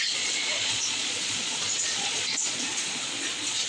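Besan-battered bread strips deep-frying in hot oil: a steady, even sizzle with a few light crackles.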